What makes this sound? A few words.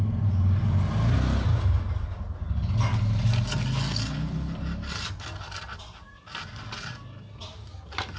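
plastic bottle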